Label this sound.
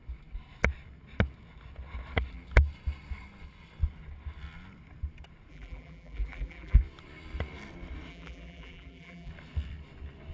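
dirt bike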